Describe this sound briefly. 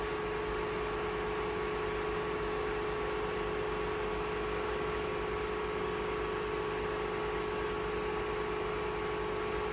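Steady machine hum, like a ventilation fan or motor running, with a constant mid-pitched tone and a fainter higher one over even background noise.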